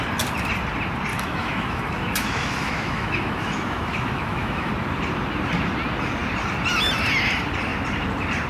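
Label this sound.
bird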